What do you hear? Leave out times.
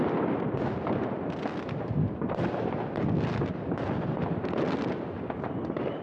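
Many fireworks and firecrackers going off at once: an unbroken crackle thick with sharp pops and bangs, with no pause.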